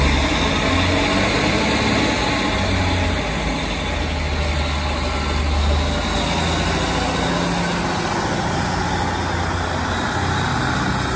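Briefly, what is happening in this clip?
Class 156 diesel multiple unit's Cummins underfloor diesel engines idling at the platform.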